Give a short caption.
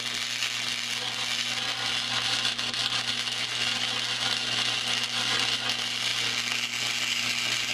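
Flux-core wire-feed welding arc crackling steadily as a bead is run around a steel end cap on square tubing.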